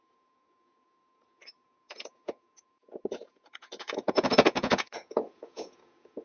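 Small metal clicks and rattles of a camera quick-release clamp being worked apart by hand. They start about one and a half seconds in, are thickest around the middle, and thin out near the end.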